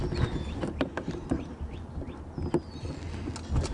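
Irregular plastic clicks and knocks as a Mercury 150 four-stroke outboard's fuel filter is wiggled by hand to work it free from under its bracket.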